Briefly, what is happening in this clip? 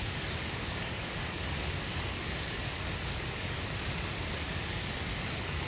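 Upper Falls of the Yellowstone River: a loud, steady, unbroken rush of falling and churning water, with a deep low rumble under the hiss.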